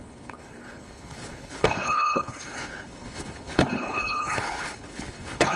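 Steel throwing spike knocked three times about two seconds apart, each a sharp clank followed by a brief bell-like metallic ring.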